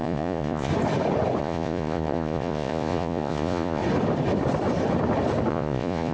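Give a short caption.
Ara–Ranchi Express passenger train heard from on board, running at speed.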